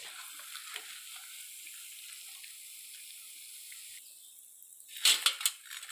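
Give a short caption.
Rice-flour chekkalu deep-frying in hot oil in a kadai: a steady sizzle.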